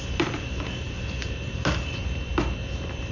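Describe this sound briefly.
Plastic squeeze bottles being set down one at a time in a slim slide-out storage rack: light, separate knocks and clicks, about eight of them.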